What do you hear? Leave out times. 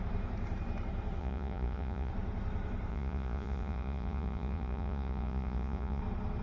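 Cabin sound inside a class 814 Regionova diesel railcar. It opens with a loud low rumble and rattling.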